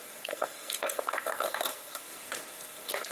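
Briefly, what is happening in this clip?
Thin plastic deli cup and its snap-on lid being handled and pried open.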